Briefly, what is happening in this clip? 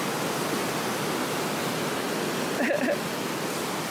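Mountain river rushing steadily below, a constant wash of white water.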